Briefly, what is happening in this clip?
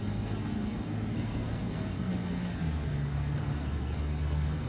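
A distant engine running, a low hum whose pitch shifts up and down.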